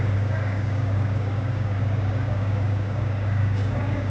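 An engine running steadily at a low, even hum, with a brief click near the end.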